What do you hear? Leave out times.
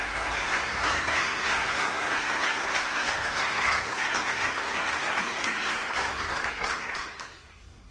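Audience applauding steadily after a talk.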